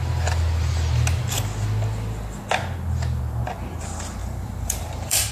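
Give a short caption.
Several sharp plastic clicks and small rattles as a drill bit chuck is seated and turned in the alignment port of a Drill Doctor sharpener.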